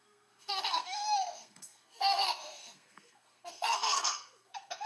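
Baby laughing in four high-pitched bursts, the first about half a second in.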